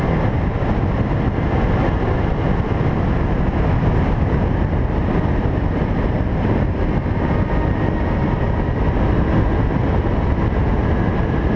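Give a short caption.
An ATV engine running steadily at cruising speed along with a constant rush of tyres on gravel, heard close up from the moving quad.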